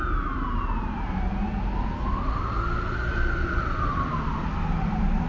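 Emergency vehicle siren wailing, rising and falling slowly in pitch, about one cycle every three and a half seconds, over a low rumble of street traffic.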